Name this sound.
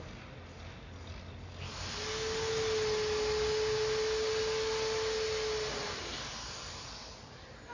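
motor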